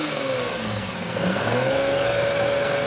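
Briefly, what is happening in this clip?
Ferrari 250 GTO's carburetted 3-litre Colombo V12 being blipped during a tune-up.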